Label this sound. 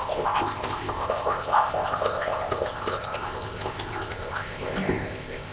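pouring water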